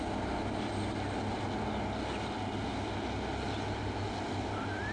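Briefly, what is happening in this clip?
Engine of a bus on the road.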